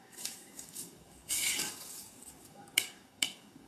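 Pencil scratching a line along a steel ruler on a paper-covered acrylic sheet, then three sharp clicks about half a second apart near the end as the metal ruler is shifted and set down on the sheet.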